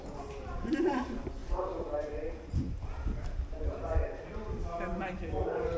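Indistinct voices talking in a brick-vaulted room, with scattered short knocks and clatter from movement around the serving counter.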